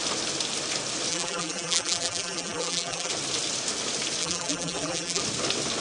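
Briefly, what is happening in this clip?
Heavy rain falling steadily, an even hiss without a break.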